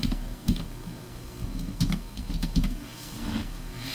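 Typing on a computer keyboard: an uneven run of separate keystrokes.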